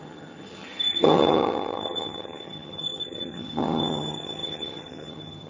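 Gym wall timer beeping a high-pitched countdown: short beeps about a second apart, then a longer final beep. Two louder noisy bursts sound about one and four seconds in.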